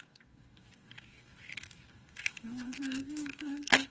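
A woman humming a few closed-mouth "mmm"s while tasting a piece of melon bubble gum, a sign that she likes it. It starts about halfway through, after a quiet stretch, and there is a single sharp tap on a cardboard box near the end.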